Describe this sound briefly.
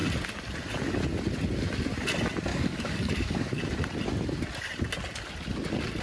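Wind buffeting the microphone of a moving bicycle, with tyre noise from the dirt track and a few brief rattles over bumps.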